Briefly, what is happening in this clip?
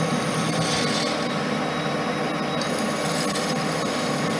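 Colchester lathe running at a steady note while the tool takes light cuts on a plastic sheet disc held only by friction.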